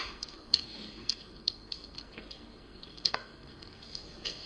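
Wet eating sounds of momo dumplings being chewed and pulled apart by hand: scattered short smacks and squishes, a sharper click just at the start, then about one every half second or so.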